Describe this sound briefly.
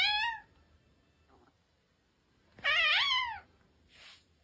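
Tabby cat meowing.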